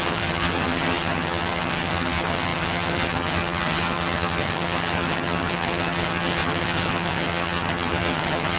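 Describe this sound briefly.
Steady, even rushing hiss of outdoor background noise.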